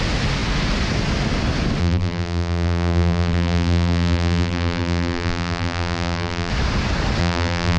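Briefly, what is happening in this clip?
Suzuki outboard motor running steadily under way.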